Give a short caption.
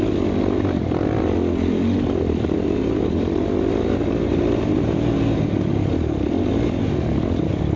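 Race ATV engine running hard under throttle, its revs rising and falling again and again as the quad is ridden over a rough cross-country course.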